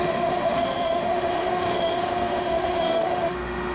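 High-speed-steel tool bit ground against the wheel of a pedestal grinder: a high-pitched grinding squeal over the grinder motor's steady hum. The squeal stops about three and a half seconds in as the bit comes off the wheel, while the grinder keeps running.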